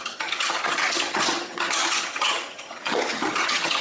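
Cardboard advent calendar doors being pried open and torn by hand: irregular crackling, tearing and scraping of thin card, several short bursts a second.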